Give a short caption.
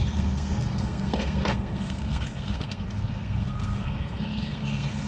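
Tilapia being cleaned by hand with a knife on a plastic folding table: a run of quick scraping clicks.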